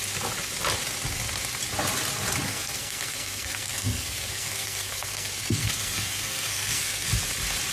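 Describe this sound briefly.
Cabbage and snow peas sizzling as they stir-fry in a nonstick pan, a steady hiss broken by scattered clicks and scrapes of metal tongs tossing the vegetables against the pan.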